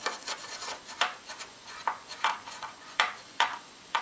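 A hand screwdriver turning a small screw down into a brass standoff, with sharp metallic clicks at irregular spacing, a few each second, as the tip works the screw head.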